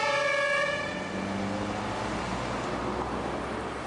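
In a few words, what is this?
siren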